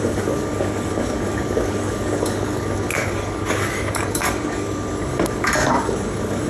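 Soup simmering in an open stainless steel pot, a steady bubbling. A few sharp clicks and knocks come from about three seconds in.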